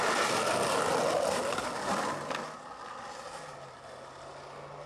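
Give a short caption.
Skateboard wheels rolling over rough concrete and asphalt, with several sharp clacks of the board striking the ground.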